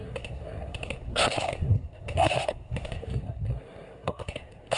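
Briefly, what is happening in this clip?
Airsoft rifle firing rapid automatic bursts.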